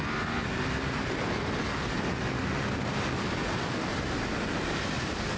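2017 Ducati Supersport 939's 937 cc Testastretta V-twin running steadily with the bike under way, mixed with a constant rush of wind and road noise.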